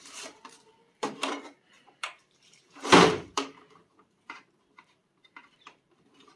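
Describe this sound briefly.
Irregular knocks and clicks from handling a plastic exhaust fan.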